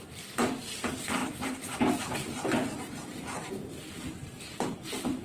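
Metal spatula stirring and scraping mashed potato filling around a steel kadai, a series of soft, irregular scrapes and knocks.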